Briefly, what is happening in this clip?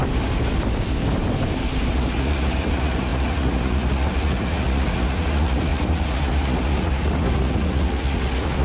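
A small boat's outboard motor running at speed.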